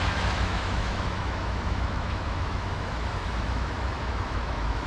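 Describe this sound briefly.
Steady city traffic.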